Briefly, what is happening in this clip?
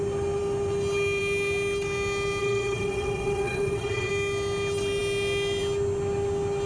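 A CNC wood-carving machine's high-speed spindle runs with a steady high whine while its small cutter shaves a turning wooden figure.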